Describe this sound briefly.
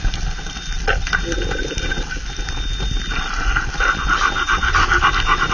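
Underwater sound picked up by a camera in its housing: a steady muffled rumble of moving water, broken by scattered sharp clicks and knocks.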